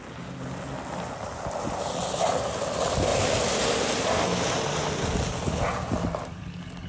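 GMC Sierra pickup rolling slowly over loose gravel: its tyres crunch on the stones with the engine running low underneath. The crunching grows louder as the truck passes close, about two seconds in, and eases near the end as it pulls away.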